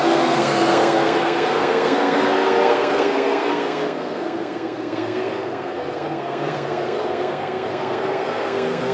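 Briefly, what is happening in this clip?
Engines of several dirt late model race cars running hard at speed together in a pack, their tones rising and falling a little as they pass through the turns.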